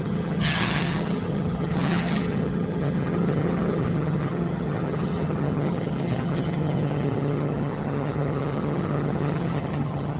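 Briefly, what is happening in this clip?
Cabin sound of a Mercedes-Benz Conecto G articulated bus under way: its OM457LA turbo diesel engine and cooling fan drone steadily, the pitch shifting with speed.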